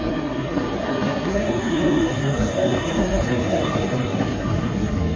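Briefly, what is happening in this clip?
Intercity 2 double-deck train, led by a DB class 146 electric locomotive, pulling in along the platform.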